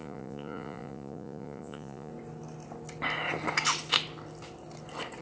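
Crispy fried chicken wing being bitten and chewed, with a short run of crunchy crackles and clicks between about two and a half and four seconds in. A steady low hum sits underneath.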